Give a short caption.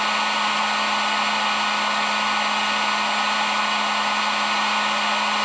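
Heat gun running steadily, a constant rush of blown air over a low hum, held on a solder-seal heat-shrink connector to melt its solder and glue.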